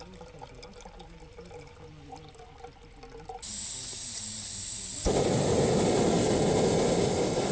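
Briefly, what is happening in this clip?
Backpacking canister gas stove.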